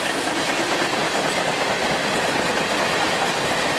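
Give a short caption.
Freight cars of a long mixed train (open hoppers, covered hoppers and tank cars) rolling past close by. There is a steady rumble and rush of steel wheels on rail, with clickety-clack over the rail joints. Now and then a faint high squeal comes from the wheels.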